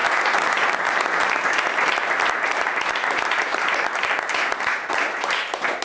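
Audience applauding, many people clapping at once, dying away near the end.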